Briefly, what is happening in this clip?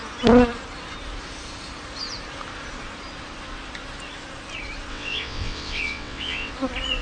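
Honey bees of an open, crowded hive buzzing steadily.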